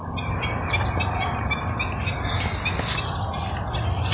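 Birds chirping and insects over a steady low rumble outdoors, with a couple of sharp strikes of a hand hoe digging into soil about three and four seconds in.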